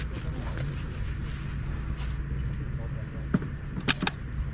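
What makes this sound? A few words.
rifle shot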